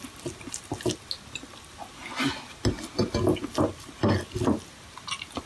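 Eating rice and curry by hand: faint, irregular wet squishes and smacks of fingers working the rice and of chewing, busiest in the middle.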